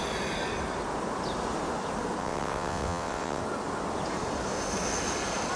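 Steady low running noise of a JR Central 313 series electric train standing at a station platform with its equipment running. A bird calls at the start and again near the end.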